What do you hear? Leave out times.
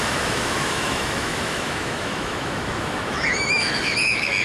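Ocean surf washing onto a sandy beach, a steady rush of noise with some wind on the microphone.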